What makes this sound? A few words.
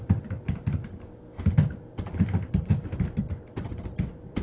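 keyboard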